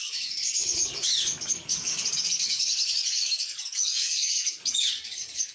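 Many Indian ringneck parakeets in an aviary chattering and calling continuously, with louder screeching calls rising over the din about a second in and again near five seconds.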